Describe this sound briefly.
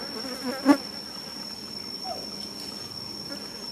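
Steady high-pitched insect drone, one unbroken tone throughout.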